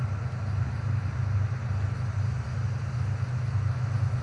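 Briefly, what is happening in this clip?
Diesel locomotives of an approaching Union Pacific freight train: a low, steady rumble that grows slowly louder as the train draws near.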